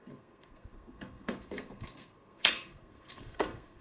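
Handling noise: a string of sharp clicks and knocks as a power adapter is pushed into a wall socket and its cable is handled, the loudest a single knock a little past halfway.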